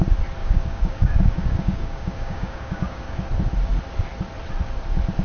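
Irregular low thuds and rumbling from handling as a disposable diaper is pressed into place and fastened on a silicone baby doll lying on a cushion, over a faint steady hum.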